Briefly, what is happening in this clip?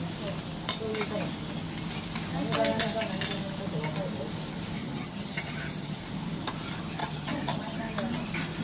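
Wagyu beef steaks searing on a hot teppanyaki griddle, sizzling steadily, with a few sharp clicks.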